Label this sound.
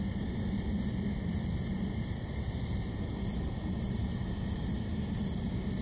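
night ambience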